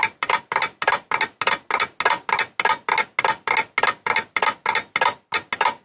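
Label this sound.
ticking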